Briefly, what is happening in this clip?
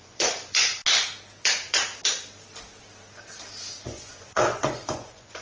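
A run of sharp taps.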